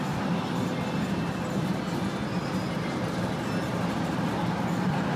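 Cabin ride noise of a 2007 Blue Bird All American RE bus under way, heard from the front of the cabin: a steady low drone from its rear-mounted Cat C7 diesel mixed with road and body rumble.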